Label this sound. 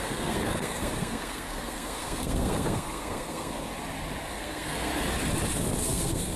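wind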